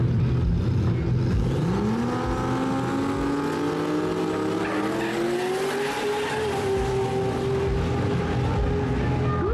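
Drag-racing car under hard acceleration, its engine note climbing steadily for several seconds and then holding at a high pitch. A short, sharp rise and fall in pitch comes near the end.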